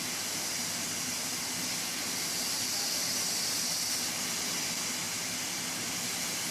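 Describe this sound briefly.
Hot-air rework station blowing a steady, airy hiss of hot air onto a phone circuit board, melting the solder so the charging connector can be lifted off with tweezers.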